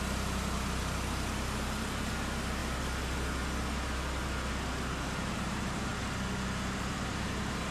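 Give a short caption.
Wood-Mizer LT35 band sawmill running steadily as its saw head passes along a red oak quarter log.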